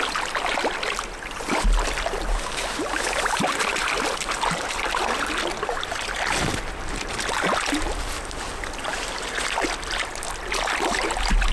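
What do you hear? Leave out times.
A hooked brown trout splashing at the river surface again and again as it is played in close and netted, over the steady rush of the rapids.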